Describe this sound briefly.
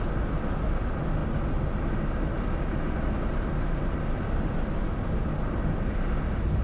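Car driving at speed on a highway: steady road and wind noise, heaviest in the low rumble.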